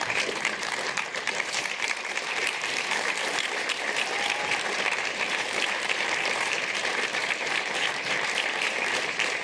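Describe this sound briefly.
Audience applauding steadily, many hands clapping at once without a break.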